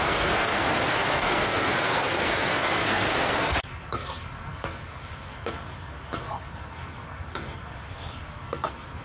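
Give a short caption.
Heavy rain falling steadily, a dense even hiss.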